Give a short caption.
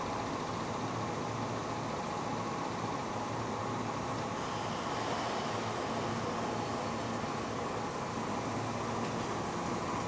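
JR West 103 series electric train standing at a station platform, its equipment giving a steady hum.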